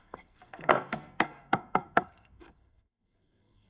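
Steel chisel cutting into a small wooden toy wheel: a quick, irregular run of about ten sharp chopping clicks. It stops abruptly about three seconds in.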